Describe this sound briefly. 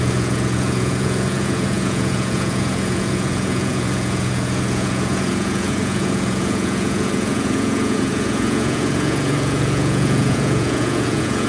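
Bolens 8 hp snowblower engine running steadily on its first run with a newly fitted carburetor, its speed shifting a few times.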